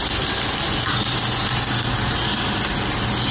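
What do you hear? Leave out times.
Chopped onions and vegetables sizzling as they fry in a pan, stirred with a wooden spatula that scrapes and taps against the pan now and then.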